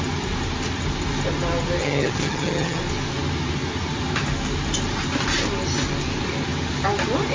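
A steady low background hum, with faint murmured words about one and a half seconds in and again near the end.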